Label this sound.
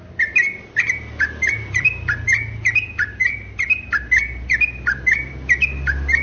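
bulbul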